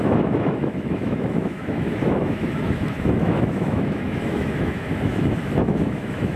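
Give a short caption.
A steady engine rumble mixed with wind buffeting the microphone, swelling and easing unevenly.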